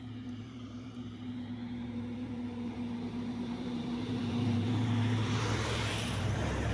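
Heavy truck driving past close by: its engine rumble and tyre noise build up steadily and are loudest about five to six seconds in.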